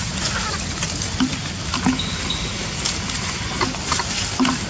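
Macaques feeding and moving about in leaf litter: scattered short clicks and rustles over a steady low background rumble, with a brief thin high chirp a little after two seconds in.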